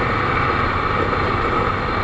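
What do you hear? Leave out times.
Motorcycle cruising at steady highway speed: the engine running evenly under a constant rush of wind and road noise.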